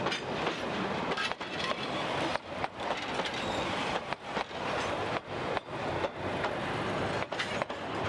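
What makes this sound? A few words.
steam train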